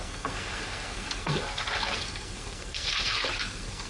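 Water splashing and dripping in a barrel as a drink is scooped out of it: a few small splashes, then a longer splash about three seconds in.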